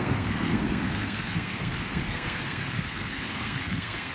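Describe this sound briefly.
Torrential rain in a violent wind-driven storm, a loud steady rushing roar of rain on paving.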